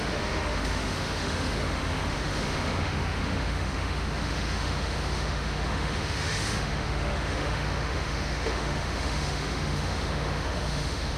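Steady low hum of running machinery, with an even background din.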